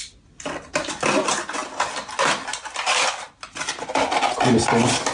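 Cardboard and paper firework packaging being handled and turned over in the hands: an irregular run of rustling, scraping and light knocks that starts about half a second in.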